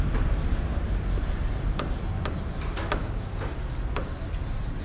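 Stylus ticking and tapping against the screen of an interactive whiteboard during handwriting: faint, irregular clicks, roughly one or two a second, over a steady low room hum.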